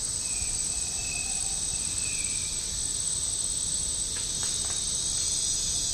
Soundscapes > Nature
Howler monkeys in the forests of South Pacific Costa Rica.